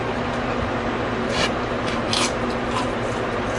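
Two crisp crunches of biting into a celery stick dipped in ranch, a little under a second apart, with chewing, over a low steady hum.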